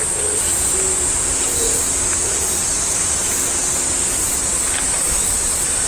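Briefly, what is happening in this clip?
Steady, high-pitched chorus of insects shrilling without a break.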